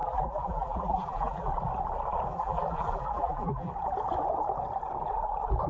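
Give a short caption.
Muffled underwater noise picked up by a camera in a waterproof housing.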